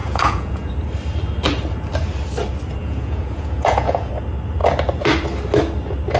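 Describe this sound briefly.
Sharp plastic taps and clicks: a plastic measuring cup knocked against a manual food chopper's plastic bowl and set down.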